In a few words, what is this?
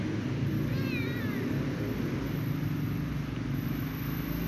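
cat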